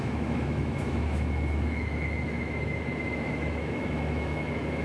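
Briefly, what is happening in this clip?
Shatabdi Express passenger coach rolling into a station, heard from inside the coach: steady rumble with scattered clicks from the wheels over the rails.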